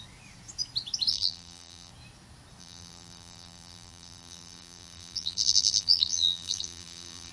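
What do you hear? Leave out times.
European goldfinch singing.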